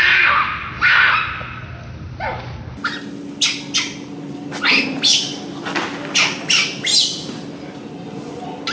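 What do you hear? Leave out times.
Short, harsh animal squawks repeated in quick runs of several calls at a time.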